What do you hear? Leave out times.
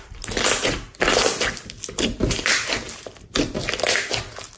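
Hands squishing and kneading a large glossy slime, giving irregular bursts of squelching, crackling and popping of trapped air.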